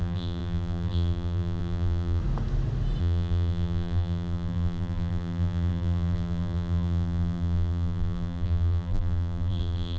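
Steady low rumble of city traffic, with a few short high-pitched vehicle horn toots: a brief one at the start, one about three seconds in and another near the end.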